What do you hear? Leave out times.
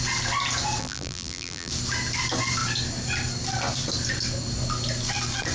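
Bathwater dripping and splashing as soapy hands wash a young Border Collie puppy in a tub, with the puppy's small grunts among the drips.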